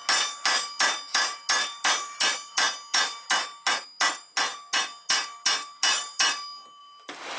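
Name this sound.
hammer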